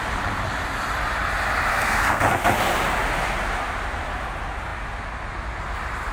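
Traffic passing on a rain-soaked road: the hiss of car tyres on wet tarmac swells as a vehicle goes by about two seconds in, then fades, rising again near the end as the next one approaches.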